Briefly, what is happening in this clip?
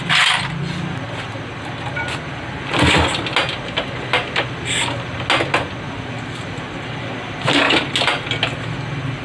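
Metal hand tools and small engine parts clinking and knocking during work on a motorcycle engine, over a steady low hum.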